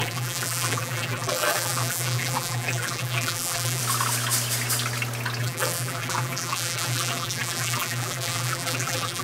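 Water dripping and trickling in a paludarium, with a few louder drips about two seconds in, near six seconds and at the very end, over a steady low hum.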